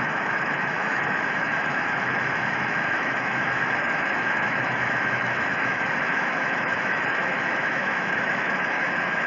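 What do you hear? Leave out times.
Steady rushing of river water, an even unbroken noise with no distinct events.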